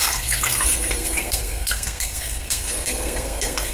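Cornflour slurry being poured from a ceramic bowl into a pan of boiling sugar syrup: faint pouring and dripping of liquid with scattered small clicks.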